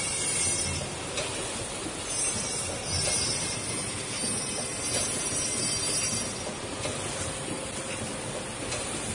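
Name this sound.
filling machine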